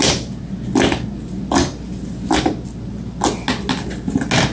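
Sticky homemade slime being scraped off the sides of a bowl and worked: a string of short clicks and scrapes about once a second, bunching into several quick ones near the end.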